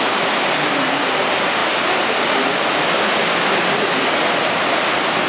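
Steady rushing roar of ocean surf washing into a sea cave, an even noise with no breaks or rhythm.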